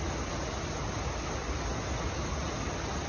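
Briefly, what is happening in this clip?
Steady rushing of running water: a shallow stream with a small waterfall spilling from its stone bank wall.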